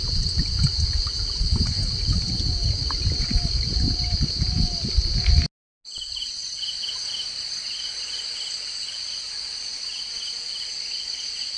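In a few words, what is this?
insects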